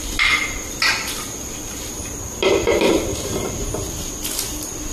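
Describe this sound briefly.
Hard black plastic TV stand parts being handled and set against each other: scattered clicks and knocks in small clusters, over a steady high thin whine.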